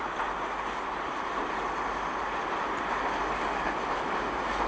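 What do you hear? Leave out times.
2TE10M diesel locomotive hauling a freight train.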